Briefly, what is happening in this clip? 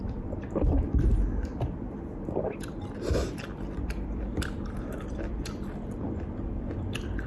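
Chewing and biting on bimba sea snails and a sauce-soaked cabbage leaf, with wet mouth sounds and scattered small clicks.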